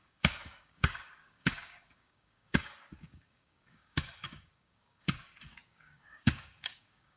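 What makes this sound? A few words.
chopping tool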